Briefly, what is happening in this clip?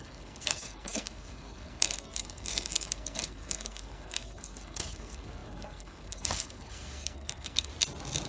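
Irregular scrapes, rustles and light clicks of hand work with small metal tools on a cardboard-covered bench, a thin steel needle being worked in epoxy in a small lid.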